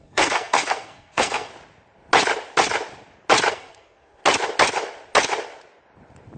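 Nine pistol shots fired over about five seconds in an uneven rhythm of quick pairs and single shots, each a sharp crack with a short echoing tail.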